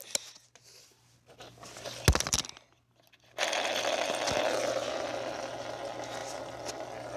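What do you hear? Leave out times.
Clicks and knocks of the spinner's pieces being handled.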